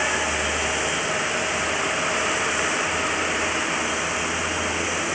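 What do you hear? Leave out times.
Class 03.10 steam locomotive standing at the coaling stage with a steady loud hiss of steam.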